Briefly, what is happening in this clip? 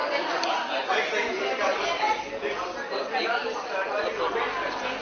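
A man talking continuously, with chatter from other people in the background.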